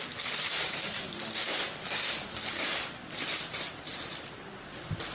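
Plastic bag and plastic wrapping crinkling and rustling as hands dig through it, with two sharper crackles about one and a half and two and a half seconds in, then quieter near the end.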